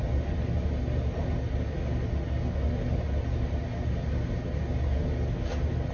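Steady low rumble of background noise, with a couple of faint clicks near the end.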